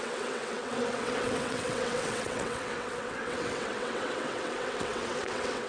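Honey bees buzzing around an opened hive: a steady, even drone of many bees in flight, with a couple of faint ticks.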